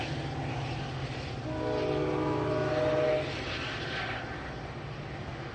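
Diesel locomotive engine of a departing Coaster commuter train, working steadily and fading as the train pulls away. About one and a half seconds in, a train horn sounds one blast of under two seconds.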